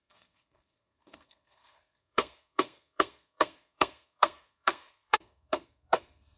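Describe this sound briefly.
Sharp blows of a hand tool on bamboo: four quick strikes, a pause.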